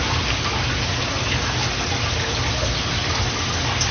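Water splashing steadily onto the surface of a filled doggie pool used as a koi tank, a constant running-water sound with a low steady hum underneath.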